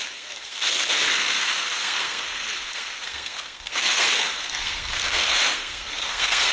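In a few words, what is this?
rake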